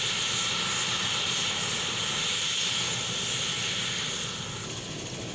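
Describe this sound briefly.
Mi-24 Hind helicopter running on the ground with its twin turboshaft engines and five-blade main rotor turning.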